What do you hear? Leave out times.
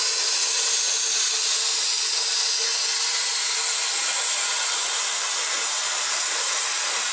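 CNC plasma torch cutting sheet metal: a loud, steady hiss of the arc and its air flow.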